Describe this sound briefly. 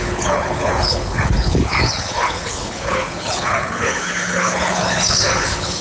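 Short, repeated animal calls.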